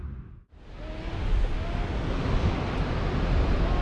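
Steady wind on the microphone over surf breaking on a beach, starting after a brief silence about two-thirds of a second in.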